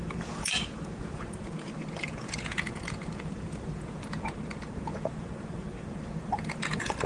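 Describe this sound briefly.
A person chewing and biting food, with faint crunches and small clicks throughout, in a small room.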